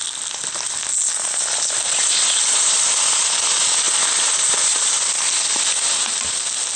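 Liquid poured onto hot, melted LEGO remains, hissing and sizzling as it flashes to steam, with scattered crackles. The hiss swells about one and a half seconds in and eases near the end.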